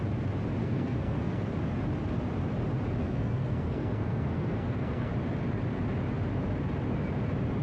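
Steady, loud low rumble of a cargo ship under way at slow speed while berthing: its engine running, with wind buffeting the microphone on the open deck.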